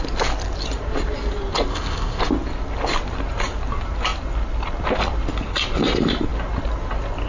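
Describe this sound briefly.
Close-miked eating sounds: wet chewing and mouth clicks as a person eats a steamed dumpling.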